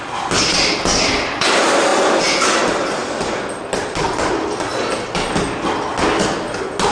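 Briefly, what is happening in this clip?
Repeated sharp knocks and clanks, some ringing briefly.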